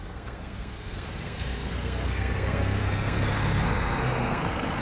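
Low engine rumble of a passing motor vehicle, growing louder from about a second in and easing slightly near the end.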